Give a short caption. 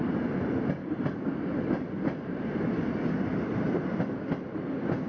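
Passenger trains running through a station.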